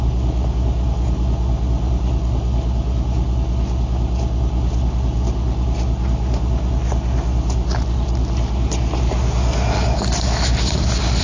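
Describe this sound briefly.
Vehicle engine idling steadily with a low hum.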